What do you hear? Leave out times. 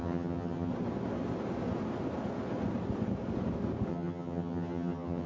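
Strong wind buffeting the camera microphone on an exposed snowy summit.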